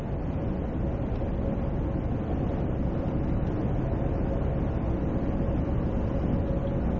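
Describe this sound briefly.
Steady in-cab drone of a highway truck running on a wet road, engine and tyre noise, with a faint steady whine.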